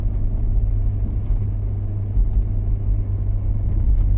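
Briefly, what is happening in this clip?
Steady low rumble of a car's engine and tyres on the road, heard from inside the cabin.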